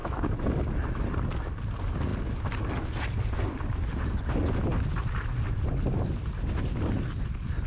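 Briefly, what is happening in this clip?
Wind buffeting the microphone while a mountain bike rides a rough, muddy trail, with a constant low rumble and frequent knocks and rattles from the bike jolting over the ground.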